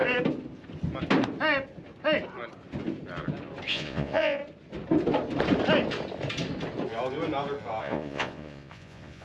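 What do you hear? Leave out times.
Heifers being loaded into an aluminium livestock trailer: repeated thuds and clatters of hooves on the trailer floor and bodies knocking its sides, mixed with people's shouted calls driving them in.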